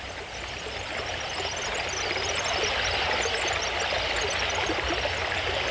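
A stream of running water, a steady rushing flow that fades in over the first couple of seconds and then holds.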